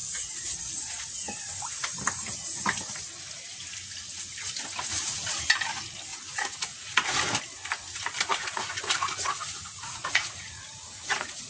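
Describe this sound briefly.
A plastic toothbrush scrubbing a turtle's shell in a shallow basin of water, with rapid scratchy strokes, small splashes and knocks against the basin, over the hiss of running water.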